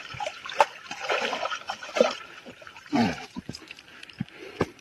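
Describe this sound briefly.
Water pouring and splashing out of a mesh fish keepnet as it is lifted from the shallows, with scattered short knocks and rustles of the net and its hoops.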